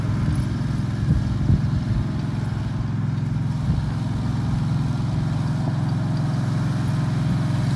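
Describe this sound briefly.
Utility vehicle's engine running steadily as it drives slowly around the arena, with an even low hum.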